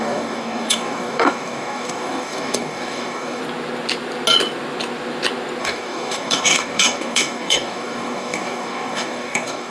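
Scattered clicks and crackles of a printed food package being handled close to the microphone, busiest and loudest about six to seven and a half seconds in.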